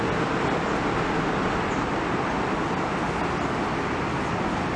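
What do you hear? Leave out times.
Metro-North M8 electric multiple-unit train creeping slowly into the station: a steady, even rumble of its motors and wheels with a faint hum.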